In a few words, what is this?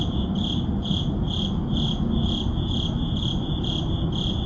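cricket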